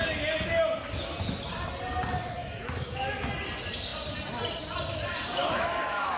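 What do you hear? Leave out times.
Basketball game sounds on a hardwood gym court.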